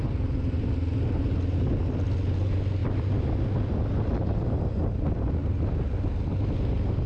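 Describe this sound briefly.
Kawasaki Ninja 500R's parallel-twin engine running steadily while the bike is ridden, over a steady rushing noise.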